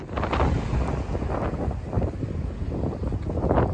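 Wind buffeting the microphone outdoors: an uneven low rumble that swells in gusts, strongest about half a second in and again near the end.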